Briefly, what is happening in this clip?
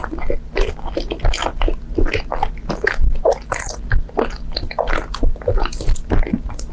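Close-miked chewing of soft Japanese sweets such as mochi and dorayaki: rapid, irregular mouth clicks and smacks.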